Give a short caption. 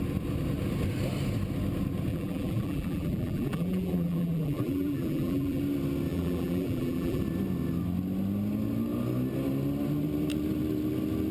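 Kawasaki ZX-6R inline-four engine heard from on board while riding.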